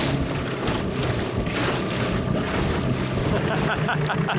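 Outboard motor on a small aluminium boat running steadily under way, with wind buffeting the microphone and water rushing along the hull. In the last second comes a quick run of about six short, high-pitched pulses.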